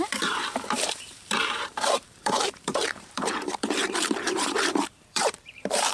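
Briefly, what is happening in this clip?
Metal spoon stirring thick chili paste in a metal wok, scraping through the paste and clinking against the pan's sides in irregular strokes as sugar is mixed in.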